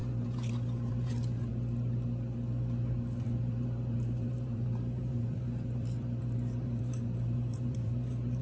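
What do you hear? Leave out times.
A steady low hum fills the room with several even tones held constant throughout, and faint scattered clicks and rustles come and go over it.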